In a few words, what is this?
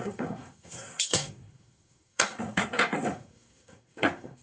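tool handling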